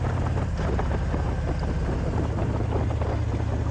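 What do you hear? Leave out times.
2008 Victory Vision's V-twin engine running steadily at road speed, heard under heavy wind buffeting on a helmet-mounted camera's microphone.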